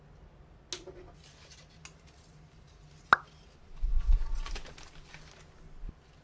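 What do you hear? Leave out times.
Paperback books being handled, stacked and set onto a white bookshelf: a string of irregular soft knocks, taps and thuds.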